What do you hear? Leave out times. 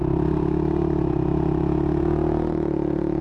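Honda 400EX sport quad's single-cylinder four-stroke engine running right under the rider, its pitch rising and falling with the throttle.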